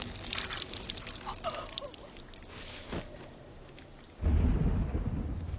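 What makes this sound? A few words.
crow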